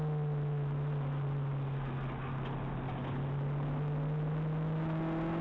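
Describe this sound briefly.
Acura RSX Type-S's K20A2 2.0-litre four-cylinder engine heard from inside the cabin, pulling hard at high revs around a race track.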